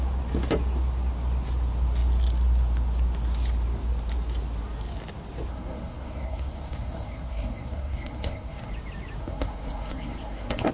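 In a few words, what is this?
wire cutters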